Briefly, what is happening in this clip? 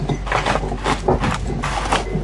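Biscuits being picked out of plastic packaging trays and dropped into a large glass jar: many light, irregular clicks and clinks of biscuit on glass and plastic.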